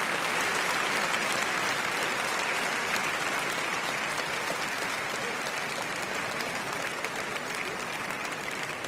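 Audience applause, slowly dying away.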